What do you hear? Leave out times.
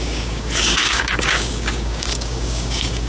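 Thin Bible-paper pages of an ESV Study Bible being turned one after another, each turn a short, crisp rustle, many of them at an irregular pace.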